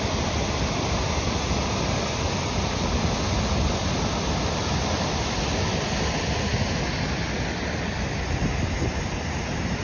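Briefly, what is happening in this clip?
Steady rushing noise of a large river waterfall and the rapids below it.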